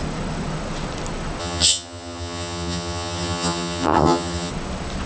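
Wire cutters snipping thin copper wire with a single sharp click about halfway through, followed by a few softer clicks and knocks of pliers being handled near the end.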